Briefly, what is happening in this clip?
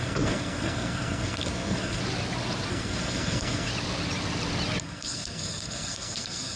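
Steady low hum of a boat's engine running.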